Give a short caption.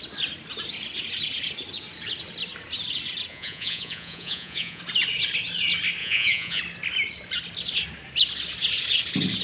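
Many small birds chirping continuously in a dense, busy chorus of high chirps.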